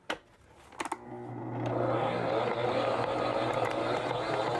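Two sharp plastic clicks as the pouring shield is fitted to a stand mixer's bowl, then the mixer's motor is switched on about a second in and runs steadily, building up over the next second, with small knocks as the dough hook kneads the dough.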